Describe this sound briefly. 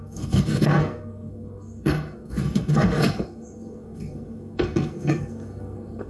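Kitchen knife chopping ingredients on a plastic cutting board.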